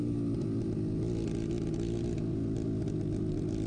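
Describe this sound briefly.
Racing kart's engine heard from on board at racing speed.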